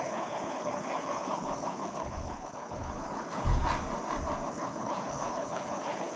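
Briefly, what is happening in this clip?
Small handheld butane torch burning with a steady hiss as its flame is swept over wet acrylic paint to pop air bubbles.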